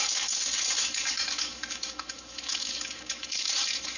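Plastic packaging crinkling and rustling as a rolled, wrapped bandana is handled. The rustle is loudest in the first second and goes on more lightly after.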